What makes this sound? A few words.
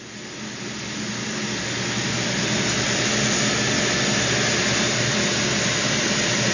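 hum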